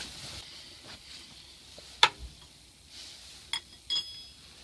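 A few sharp metallic clicks and clinks of tools and metal fittings being handled, the loudest about two seconds in, then two short ringing clinks near the end.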